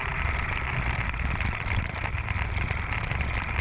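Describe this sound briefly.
Onboard sound of a Bambino kart's small 50cc two-stroke engine running at racing speed.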